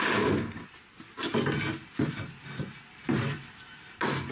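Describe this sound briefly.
Steel rectangular profile-pipe lengths being set down and moved on a plywood workbench: a series of sharp knocks, a few with a short metallic ring.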